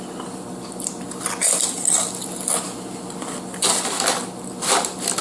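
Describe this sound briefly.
Lay's potato chips being bitten and chewed close up: a series of short, crisp crunches with quieter chewing between.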